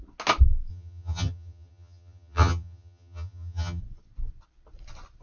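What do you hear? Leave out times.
Trading cards in rigid plastic toploaders handled by gloved hands.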